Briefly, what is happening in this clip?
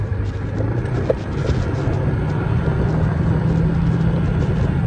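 Yamaha SMAX 155 scooter's single-cylinder four-stroke engine running while riding, its pitch rising and falling with the throttle.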